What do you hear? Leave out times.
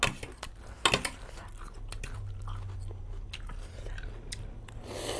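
Close-miked eating of instant noodles: slurping mouthfuls off a fork and chewing, with many short, sharp wet mouth clicks.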